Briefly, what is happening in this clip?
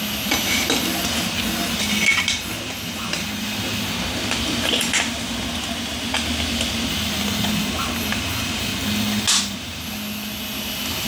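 Hard 3D-printed plastic parts clicking and knocking together as they are handled and fitted by hand.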